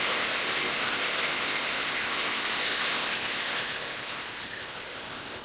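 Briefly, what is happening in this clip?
Steady rush of flowing river water, an even hiss.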